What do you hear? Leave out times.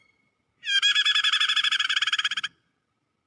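Prenjak (prinia) distress call, the chatter of a bird caught in a trap.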